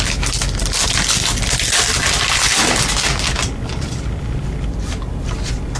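The foil wrapper of a Panini Contenders hockey card pack being torn open and crinkled by hand: a crackling rustle for about four seconds, then it stops.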